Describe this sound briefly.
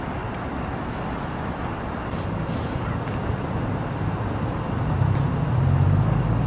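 Steady road traffic noise.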